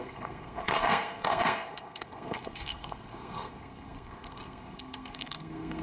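Two handgun shots about half a second apart, very loud and sharp, followed by scattered faint clicks and rattles.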